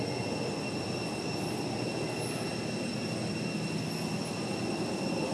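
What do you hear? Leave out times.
Steady outdoor background noise: an even low rumble with a faint, constant high-pitched tone above it and no distinct calls or knocks.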